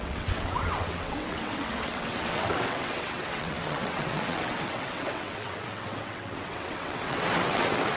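Small sea waves washing onto a sandy beach, a steady wash that swells louder about seven seconds in.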